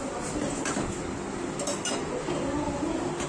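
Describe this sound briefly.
Metal utensils clinking against a steel plate as a kulcha is handled: a series of irregular, sharp clinks.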